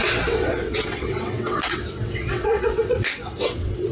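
Two sharp clicks about a second and a half apart, over low handling and rustling noise.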